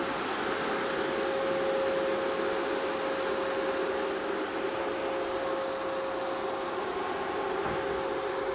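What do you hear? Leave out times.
Heavy diesel equipment running steadily, with a steady whine over its rumble: a skidder towing an empty log truck in through mud.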